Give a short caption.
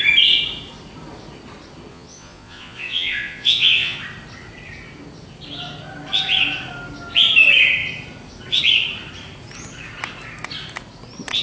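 Caged red-whiskered bulbuls calling back and forth in a territorial face-off between a lure bird and a wild-caught pair.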